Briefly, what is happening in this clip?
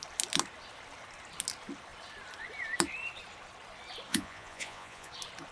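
Small plastic building bricks being handled and pressed together.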